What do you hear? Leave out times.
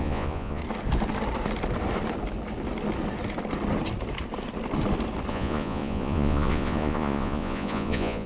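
Mountain bike riding a rough trail: continuous tyre roar and rattling of the bike, with wind buffeting the microphone.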